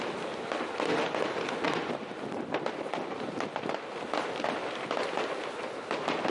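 Fireworks display: a rapid, irregular string of bangs and crackles from bursting shells, several every second, over a continuous din.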